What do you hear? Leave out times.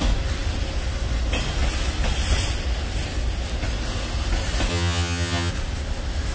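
Freight train of open wagons rolling past: a steady low rumble with occasional sharp clacks as the wheels cross rail joints.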